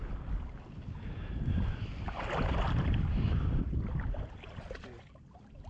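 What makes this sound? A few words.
wind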